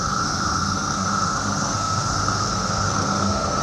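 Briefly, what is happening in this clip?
Dense chorus of 17-year periodical cicadas (Magicicada), a continuous droning whine made of a steady lower buzz and a high hiss.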